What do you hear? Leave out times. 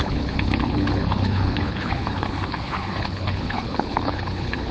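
Large open bonfire burning, crackling with many sharp pops over a low steady rumble.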